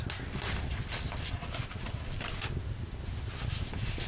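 Fireplace fire crackling: a few sharp pops, the loudest about half a second in and another about two and a half seconds in, over a soft low rumble and a faint rustle.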